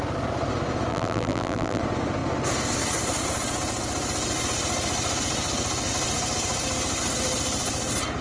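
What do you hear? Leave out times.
Homemade engine-driven circular saw bench ripping a log lengthwise, the large blade cutting through the wood over the steady running of its engine.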